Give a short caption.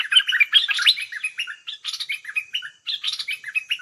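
Nok dok taeng bulbuls, a caged decoy and a wild bird, calling in rapid, harsh chattering 'rik' calls, nearly without pause.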